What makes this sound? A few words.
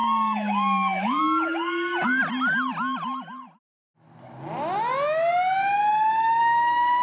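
siren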